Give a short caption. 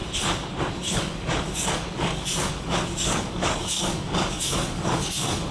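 Steam locomotive working a passenger train.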